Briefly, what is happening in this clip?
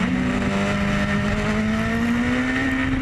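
Stock BMW S1000RR's inline-four engine on a track lap, heard from an onboard camera over wind rush.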